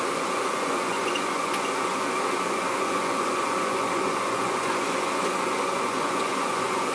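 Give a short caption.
Steady faint hiss of room tone, with no distinct event.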